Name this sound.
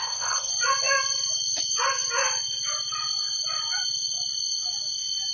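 dog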